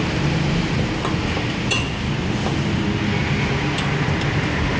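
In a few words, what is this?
hand tools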